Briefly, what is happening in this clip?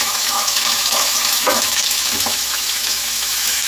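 Chopped garlic and dried red chillies sizzling and crackling in hot oil in a nonstick kadhai, the tempering (tadka) stage, with a plastic ladle stirring and now and then clicking against the pan.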